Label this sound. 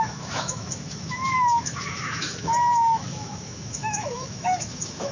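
monkey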